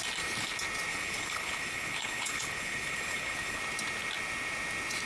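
A handful of light clicks and taps as a Noctua NH-C14 CPU cooler is shifted and seated by hand on its metal mounting brackets, with a cluster of three clicks about two seconds in, over a faint steady hiss.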